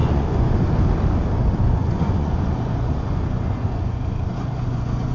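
Motorcycle engine running steadily under load while climbing a hill road, with a rush of wind and road noise over it.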